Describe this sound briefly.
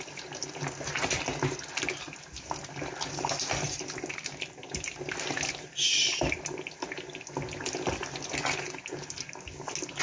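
Chicken tomato stew being stirred in a metal pot with a silicone spatula: wet sloshing of the thick sauce.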